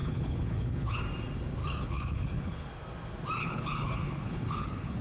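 Repeated short, high-pitched animal calls, about a dozen in irregular clusters, over a steady low rumble.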